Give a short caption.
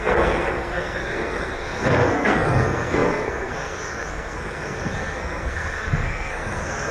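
A pack of 1:10 electric RC GT cars with 17.5-turn brushless motors racing, their motors whining up and down in pitch over and over as they accelerate and brake through the corners.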